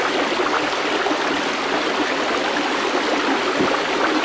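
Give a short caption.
Stream water rushing steadily over rocks, ending with a sudden cut.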